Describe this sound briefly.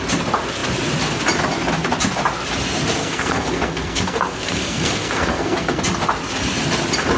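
A sheet-fed paper press running steadily.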